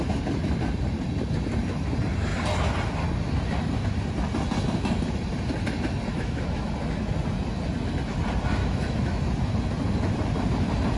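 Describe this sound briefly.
Covered hopper cars of a BNSF freight train rolling past, a steady loud noise of steel wheels running on the rails.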